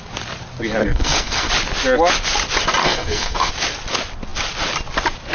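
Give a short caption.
Dry leaves and brush crunching and rustling in quick irregular bursts as debris is pulled and raked off a buried concrete sidewalk, with the crinkle of a plastic trash bag and footsteps in the dry litter.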